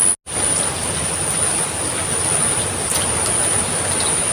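Steady outdoor hiss with a continuous high-pitched insect buzz, the sound cutting out for a moment about half a second in.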